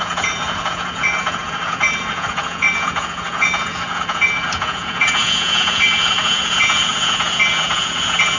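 Sound decoder in an HO-scale Baldwin VO-1000 switcher model playing the Baldwin 8VO diesel prime mover sound through its small speaker as the locomotive works, with a short light click about every three-quarters of a second. About four and a half seconds in, the sound gets a little louder and hissier.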